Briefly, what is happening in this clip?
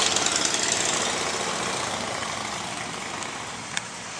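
Road traffic of motorcycles, pickups and a truck towing a trailer, engines running as they pull out and pass. The noise is steady.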